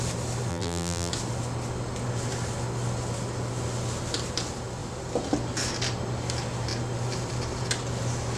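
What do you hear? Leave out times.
Bone-dry sphagnum moss rustling and crackling in short, scattered bits as it is pressed by hand around orchid roots on a cork bark mount, over a steady low hum.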